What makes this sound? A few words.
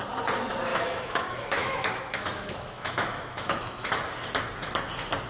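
table tennis ball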